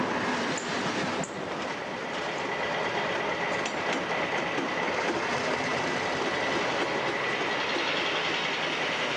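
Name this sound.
diesel locomotive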